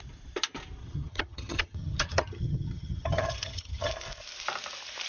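Knocks and clicks of a frying pan and utensils, then, a little past halfway, diced green pepper and onion are tipped into hot oil in a non-stick frying pan and start sizzling steadily.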